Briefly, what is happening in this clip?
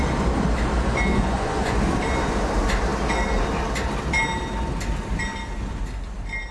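CSX diesel-electric freight locomotives approaching and passing close by at a grade crossing.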